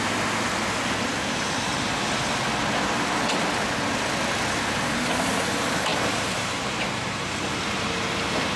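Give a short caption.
Caterpillar crawler excavator's diesel engine running steadily as it digs.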